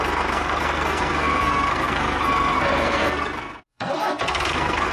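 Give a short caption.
Tractor engine running steadily.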